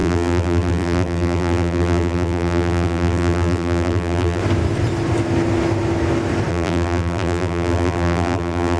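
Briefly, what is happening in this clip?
Volvo Super Olympian double-deck bus cruising at highway speed, heard from inside the passenger cabin.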